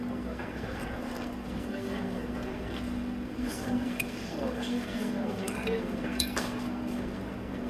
Restaurant Fulir, disappeared in transition, Zagreb, Croatia - sounds from 10 years ago
sounds of Ilica street with trams passing by recorded from the inside of a restaurant in quiet hours ( the identity and design of the restaurant were dedicated to one of the best Croatian films); exists no more
City of Zagreb, Croatia